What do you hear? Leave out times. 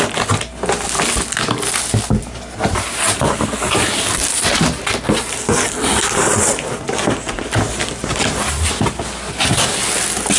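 A cardboard shipping box being opened by hand: packing tape torn from the seam and the flaps folded back. It comes as irregular scrapes, crinkles and knocks.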